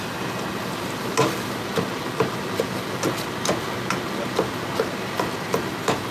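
Red silicone spatula striking a nonstick skillet in quick, repeated knocks, about two to three a second, as it chops sausage slices and ground beef in the pan, over the steady sizzle of the frying meat.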